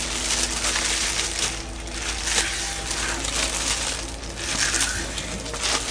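Thin plastic food-prep gloves crinkling as a knife strips and trims the skin from fresh green vegetable stalks, in a series of rustling, tearing strokes.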